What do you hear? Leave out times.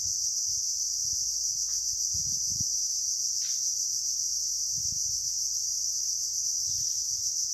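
A steady, high-pitched chorus of insects droning without a break in a mangrove forest, with a few short falling chirps over it. Scattered low thumps sound now and then.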